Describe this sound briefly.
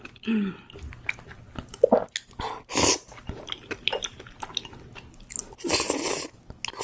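Close-miked slurping of spaghetti in a thick rosé cream sauce.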